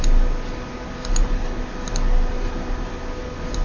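Computer mouse clicking faintly: three quick pairs of clicks about a second apart, then a single click near the end.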